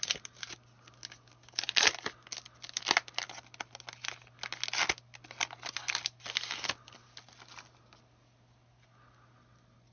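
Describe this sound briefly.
Crinkly card packaging being handled and torn.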